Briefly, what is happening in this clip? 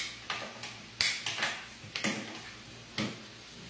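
Kitchen utensils clinking and knocking against cookware.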